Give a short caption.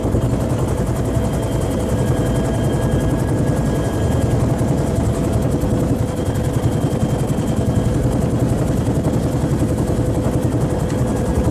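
Helicopter engine and rotor noise running steadily.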